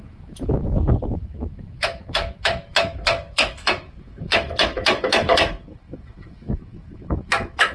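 Quick series of sharp metal-on-metal taps with a faint ring, from work on a truck's front suspension: two runs of about seven strokes at roughly three to four a second, then three more near the end.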